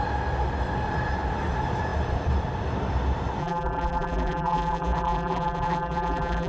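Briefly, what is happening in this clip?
Subway train heard from inside the car: a steady low rumble of the train running, with the whine of its electric traction motors rising slowly in pitch.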